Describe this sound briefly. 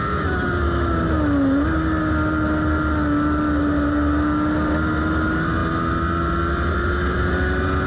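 Modlite dirt-track race car's engine at racing speed, heard from inside its cockpit. The engine note climbs slowly.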